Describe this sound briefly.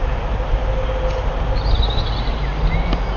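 Outdoor ambience: faint birds chirping now and then over a low, steady rumble.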